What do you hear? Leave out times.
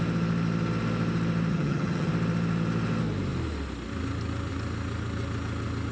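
John Deere four-cylinder diesel engine of a backhoe running.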